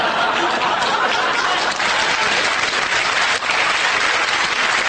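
Audience applauding steadily in response to a joke.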